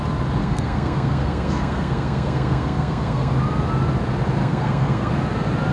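Steady low engine hum of parade vehicles moving at walking pace: a pickup truck towing a trailer, with riding lawn mowers behind. A faint tone slides slowly up and down in the background.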